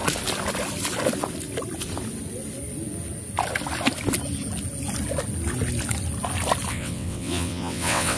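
Bare feet and hands splashing and sloshing in shallow muddy paddy water: a scatter of short, soft splashes while wading and groping for fish, over a faint steady high-pitched whine.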